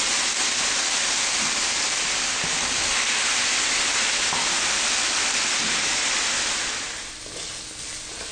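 Chicken breast strips and chopped garlic sizzling in hot oil in a wok while being stirred with a wooden spatula. The sizzle is steady, then drops noticeably quieter about seven seconds in.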